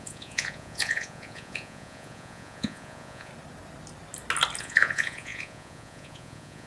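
Juice poured from a bottle into an ice-pop mold: faint trickling and splashing in two short spells, about half a second in and again about four and a half seconds in, as one cell and then the next is filled.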